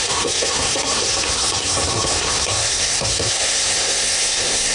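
Wet onion-tomato masala paste poured into hot oil and cumin in an aluminium pressure cooker, sizzling and spluttering loudly. Light knocks and scrapes sound in the first three seconds or so as the blender jar is emptied against the rim.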